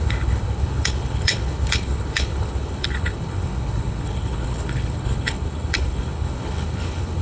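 Homemade steel striker struck against a piece of flint: four sharp clicks about two a second, then a few lighter strikes.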